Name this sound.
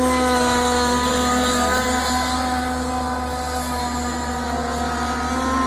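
model boat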